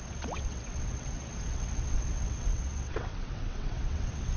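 Night insects keep up a steady high-pitched trill that breaks off for about a second near the end and then resumes, over a low rumble. Two short falling chirps sound, about half a second in and again about three seconds in.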